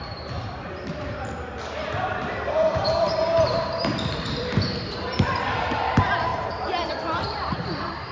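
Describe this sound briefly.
Basketball game on a hardwood gym floor: the ball bouncing amid indistinct calling voices of players and spectators, echoing in the large gym.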